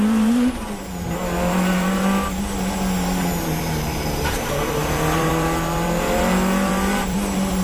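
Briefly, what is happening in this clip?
Peugeot 205 rally car's four-cylinder engine heard from inside the cabin, driven hard on a special stage. The revs climb and drop again and again as the driver changes gear and brakes for corners.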